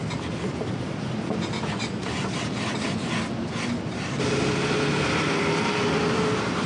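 Fine steel wool wet with mineral spirits scrubbing back and forth over a stripped wood door panel, a quick run of scratchy rubbing strokes that washes off the last stripper residue. About four seconds in it gives way to a smoother wiping sound, with a faint steady hum behind it.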